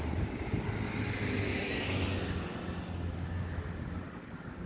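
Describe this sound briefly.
Town street ambience.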